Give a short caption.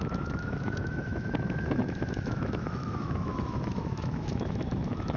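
A siren wailing.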